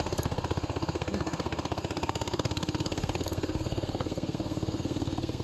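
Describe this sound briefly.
Small boat engine running steadily.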